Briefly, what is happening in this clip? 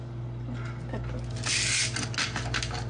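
Seasoning being dispensed from a small handheld container over a baked potato.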